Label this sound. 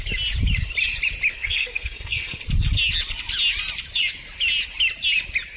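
birds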